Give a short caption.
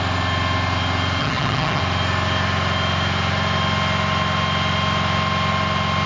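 Oshkosh M977 HEMTT's Detroit Diesel 8V92 two-stroke V8 running steadily while it drives the truck's hydraulic crane, with high steady whining tones over the engine note. The engine's note shifts a couple of times as the boom is worked.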